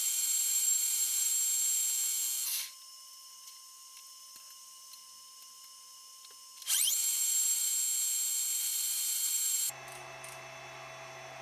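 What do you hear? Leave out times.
Metal lathe turning a part between centres: a loud, high-pitched whine and hiss of the spindle and the cut, a quieter stretch with a single steady tone.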